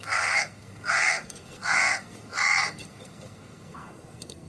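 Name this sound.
crow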